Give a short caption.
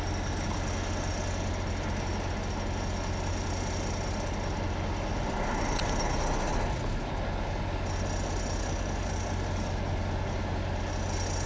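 Fishing boat's engine running, a steady low drone.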